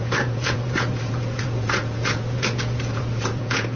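A deck of tarot cards being shuffled by hand: a run of short, crisp card flicks, about three a second.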